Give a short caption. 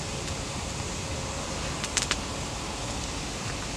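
Steady hiss of rain on a tarp shelter.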